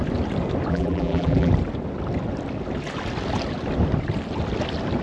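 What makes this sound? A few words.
kayak paddling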